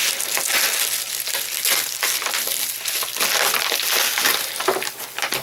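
Plastic bubble wrap crinkling and rustling as it is handled and pulled off a graphics card's packaging, a dense run of small crackles.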